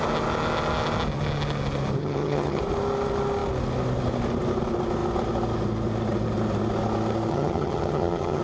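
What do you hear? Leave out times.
Mini sprint race car engine running hard, heard from onboard the car.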